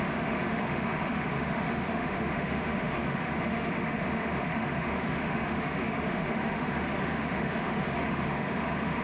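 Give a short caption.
Tugboat's diesel engine running steadily under towing load: a loud, unchanging drone with a steady hum.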